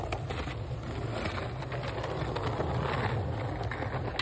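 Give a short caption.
Skateboard wheels rolling over smooth plaza stone, a steady low rumble, with sharp clacks of tail pops, board slaps and landings scattered throughout.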